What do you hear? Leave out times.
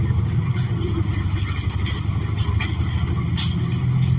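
Inside a New Flyer XN40 natural-gas bus under way.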